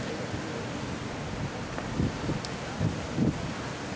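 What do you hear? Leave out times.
Heavy storm surf breaking and rushing, with wind buffeting the microphone.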